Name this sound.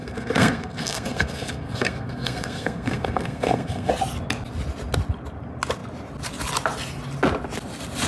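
plastic packaging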